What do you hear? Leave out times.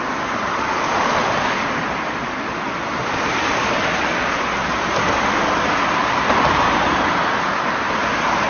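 Dense motorway traffic: a steady rush of tyres and engines.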